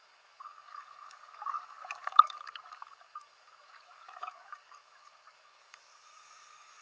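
Muffled underwater sound through a camera housing: a scuba diver's exhaled bubbles gurgling for about three seconds, with one sharp click in the middle, then a shorter gurgle a little later.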